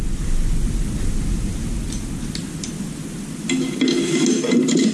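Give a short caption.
Irregular clusters of knocks and clinks from small hard objects being handled and set down.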